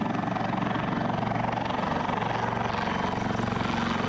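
AgustaWestland AW159 Wildcat helicopter flying past, its twin turboshaft engines and rotor blades making a steady, rhythmic beat.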